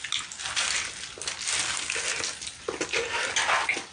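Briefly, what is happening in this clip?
Wet squishing and tearing as a hand in a thin plastic glove pulls meat off a boiled whole chicken, with crinkling from the glove and chewing.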